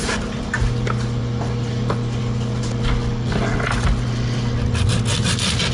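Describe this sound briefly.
A small knife scraping and peeling the dry, papery skin off an onion, in two runs of quick scratchy strokes, with a few single clicks. A steady low hum runs underneath.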